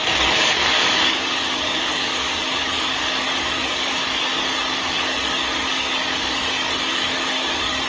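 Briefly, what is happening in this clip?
Countertop blender chopping celery and lime with no water added.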